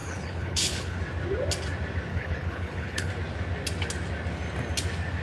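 Amtrak passenger train rolling past: a steady low rumble with sharp, high-pitched ticks at uneven intervals of about a second.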